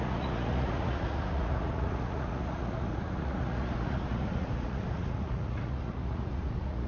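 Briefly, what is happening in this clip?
Steady road traffic and engine noise, with a low engine hum throughout.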